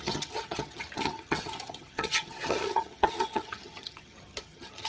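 Wooden spatula stirring and scraping chunks of spiced meat around a large aluminium pot in quick, irregular strokes, with a light sizzle of the meat frying in hot onion oil.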